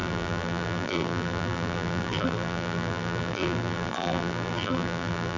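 Tower clock's original mechanical movement ticking evenly, about one sharp tick every one and a quarter seconds, with one louder extra click about four seconds in.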